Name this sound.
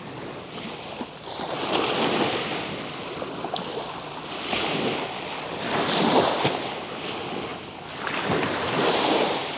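ocean waves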